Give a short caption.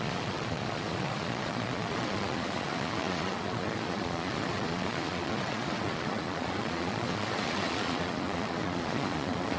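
Stream water rushing over a rocky cascade, a steady wash of white-water noise.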